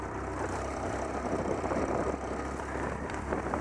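Engine of a small open off-road vehicle running steadily while driving over a rough field, with a rushing noise of wind and ground over the microphone.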